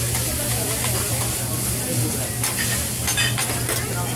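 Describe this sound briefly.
Fried rice sizzling on a hot teppanyaki steel griddle while a metal spatula scrapes, chops and taps against the steel in quick, irregular clicks. A steady low hum runs underneath.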